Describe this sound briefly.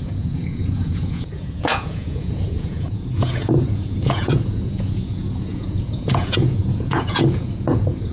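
Insects chirring steadily in one high, even band, with scattered sharp knocks and clicks of handling.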